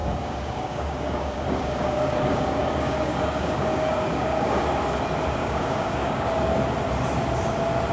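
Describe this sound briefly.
Interior running sound of a Kawasaki Heavy Industries & Kinki Sharyo C151 metro train: steady wheel-and-rail rumble with a strong traction-motor whine that rises slowly in pitch as the train gathers speed.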